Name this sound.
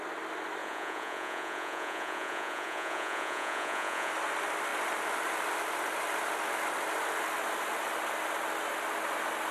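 tractor engine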